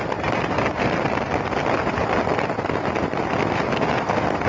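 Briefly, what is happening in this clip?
Steady road and wind noise from a car driving along, with wind buffeting the microphone.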